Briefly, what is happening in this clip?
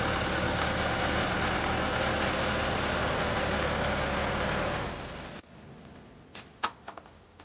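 New Holland 640 tractor's diesel engine running loud and steady as its front blade pushes soil.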